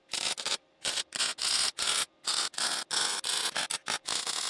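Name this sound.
MIG welder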